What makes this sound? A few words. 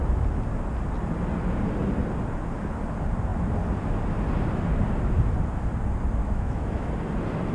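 ambient noise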